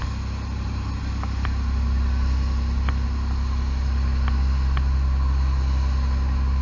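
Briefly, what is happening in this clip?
Sportfishing boat underway, its engine running with a steady low drone over the rush of water along the hull, with a few faint clicks.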